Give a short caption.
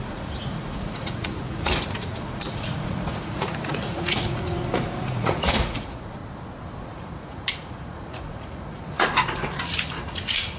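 Scattered sharp clicks and knocks over a low steady hum.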